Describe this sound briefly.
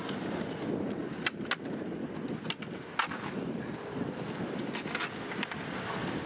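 Skateboard wheels rolling on smooth concrete, a steady rumble.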